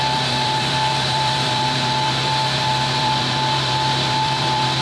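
Steady whining drone of aircraft machinery on an airfield flight line: an even rushing noise with a constant high whine and a low hum underneath.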